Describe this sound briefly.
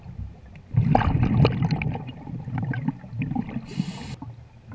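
A scuba diver breathing through a regulator underwater.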